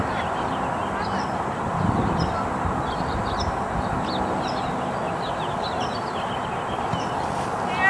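Outdoor ambience at a youth soccer game: a steady background haze with faint, scattered short calls. About eight seconds in comes one loud, high-pitched shout with a wavering pitch.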